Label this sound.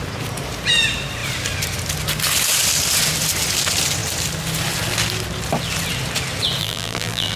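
monkey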